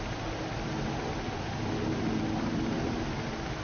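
Steady background hiss with a faint low hum and no distinct events: room tone.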